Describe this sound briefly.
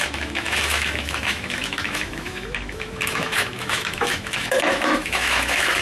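Thin clear plastic bag crinkling and rustling as it is cut open with scissors and handled.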